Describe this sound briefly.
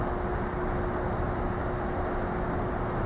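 Steady background hum and rush in a large room: an even low noise with a constant mid-pitched tone running through it, with a few faint soft ticks.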